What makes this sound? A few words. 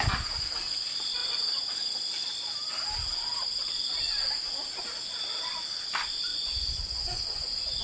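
insects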